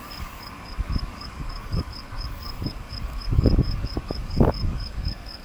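A cricket chirping steadily in a high, even pulse, about three to four chirps a second, over irregular low rumbling thumps that are loudest about three and a half and four and a half seconds in.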